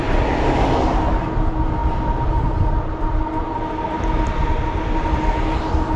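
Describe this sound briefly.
Electric bike riding at a steady speed of about 17 mph: a steady motor whine over a low wind rumble on the microphone.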